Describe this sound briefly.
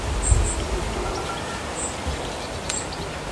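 Outdoor garden background noise.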